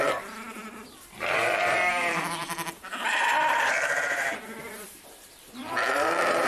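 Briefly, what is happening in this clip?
Sheep bleating over and over.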